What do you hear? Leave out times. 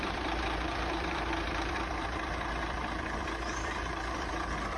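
Chevrolet C60 truck engine idling steadily, heard up close as a constant low rumble.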